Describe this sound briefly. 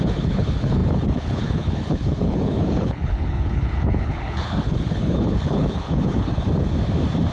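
Boeing 787 jet engines running at low taxi thrust as the airliner rolls past, mixed with gusty wind rumble on the microphone.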